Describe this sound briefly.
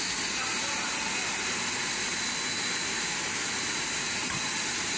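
Rubber hose extrusion production line running.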